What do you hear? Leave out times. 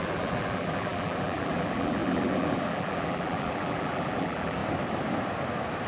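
Waterfall on a rocky stream: a steady, even rush of water falling over rocks.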